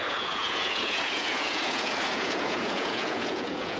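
Loud jet noise of a Red Arrows BAE Hawk T1 going past, its Rolls-Royce Adour turbofan whine falling steadily in pitch as it passes.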